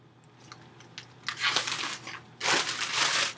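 Plastic packaging crinkling and rustling as it is handled, in two loud bursts about one and a half and two and a half seconds in.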